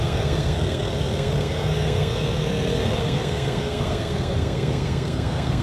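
Jet airliner engines running steadily: a high whine over a broad rumble.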